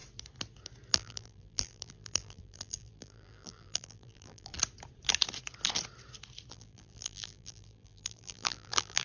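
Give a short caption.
Printed plastic wrapper crackling and tearing as it is peeled off a toy-and-lollipop plastic ball.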